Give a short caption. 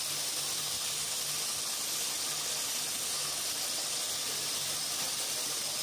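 Multi-spindle yarn twisting machine running.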